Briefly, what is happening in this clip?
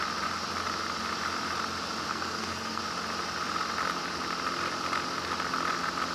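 Ultralight aircraft's piston engine and propeller running steadily in cruise, a constant loud drone heard from inside the cockpit.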